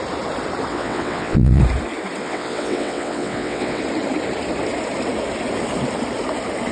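Creek water running steadily over a shallow bed, with one short, low thump about one and a half seconds in.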